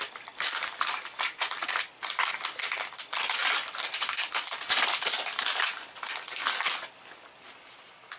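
Thin plastic candy wrapper crinkling and crackling as it is pulled open and peeled off a marshmallow ice-cream-cone candy. The crinkling is dense and stops about seven seconds in.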